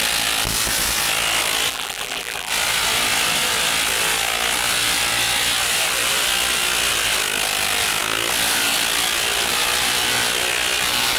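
Large Tesla coil (a 3-million-volt resonator) firing continuously, its arcs breaking down the air with a loud, steady, rasping buzz.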